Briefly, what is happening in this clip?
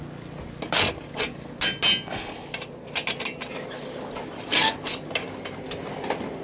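Irregular sharp clinks and knocks, about a dozen of them.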